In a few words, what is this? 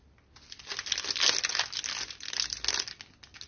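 plastic bag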